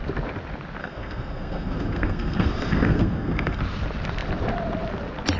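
A mountain bike descending a wet, muddy trail, heard from a camera on the rider: a steady rumble of wind on the microphone and tyres on mud and wet leaves, with many scattered clicks and knocks from the bike. There is a sharper knock about five seconds in.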